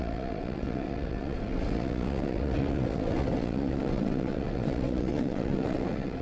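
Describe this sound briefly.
Incheon Subway Line 1 train running between stations, heard from inside the carriage.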